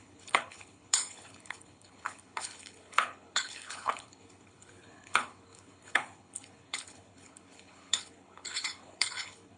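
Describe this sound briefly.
A spoon stirring marinade-coated chicken pieces in a glass bowl.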